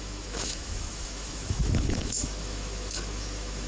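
Small Tesla coil running with a steady low mains hum. About halfway through there is a short cluster of crackles and sharp clicks as a glass light bulb is brought onto the coil's top terminal and the discharge arcs to it.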